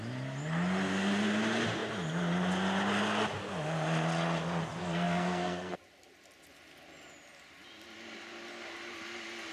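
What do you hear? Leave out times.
Mitsubishi Lancer Evo VIII rally car's turbocharged four-cylinder engine under hard acceleration, its pitch climbing in steps through quick gear changes.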